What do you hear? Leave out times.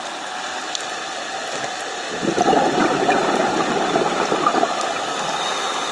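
Underwater breathing through a scuba regulator.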